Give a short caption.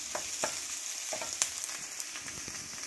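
Diced onions sizzling in hot oil in a metal wok, with a steady hiss.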